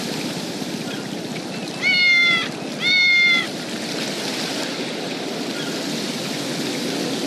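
A cat meowing twice, two short calls of about half a second each in quick succession, over a steady low background noise.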